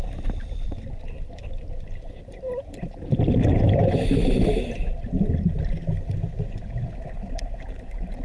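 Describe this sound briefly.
A scuba diver breathing through a regulator underwater.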